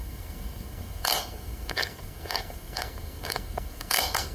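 Leica III rangefinder camera being worked by hand: two sharp clicks about three seconds apart, the second a loud double click, with lighter clicks about every half second between them.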